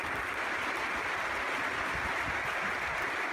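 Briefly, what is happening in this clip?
A packed football stadium crowd clapping in a long, steady ovation, a dense even wash of applause from the whole stand.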